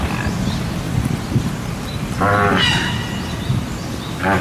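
Great white pelican calling: a drawn-out low call about two and a half seconds in and a shorter one near the end, over steady outdoor background noise.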